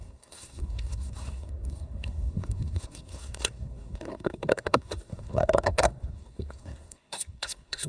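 A large knife cutting and scraping through raw beef and membrane on a cow's head, with irregular wet scraping and crunching strokes, loudest about four and a half to five and a half seconds in. Near the end comes a quick run of sharp strokes, the knife being honed on a steel.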